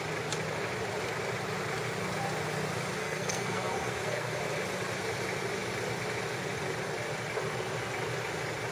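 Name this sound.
engine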